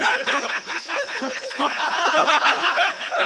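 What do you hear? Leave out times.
Anime voice acting: a man laughing loudly in rapid, repeated 'ha-ha' bursts.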